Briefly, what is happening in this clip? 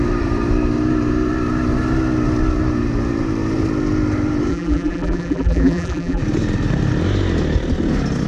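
Yamaha YZ250-series two-stroke dirt bike engine running under load on the throttle.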